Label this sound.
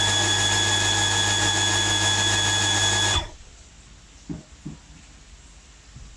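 water pump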